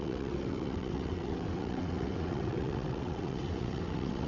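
Helicopter running on a helipad just after landing, a steady engine hum with a fast, even rotor chop.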